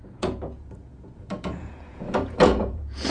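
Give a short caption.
Shed antlers knocking on a wooden table and against each other as they are handled: a few hard knocks.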